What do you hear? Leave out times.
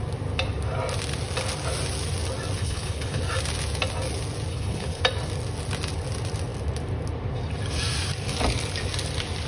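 Two T-bone steaks sizzling loudly in a hot frying pan, with a few sharp metallic clicks.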